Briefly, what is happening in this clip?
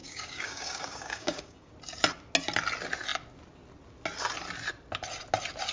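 Metal whisk stirring thick cheese grits in a stainless steel saucepan: bursts of scraping strokes, with sharp clicks of the wire against the pan's side.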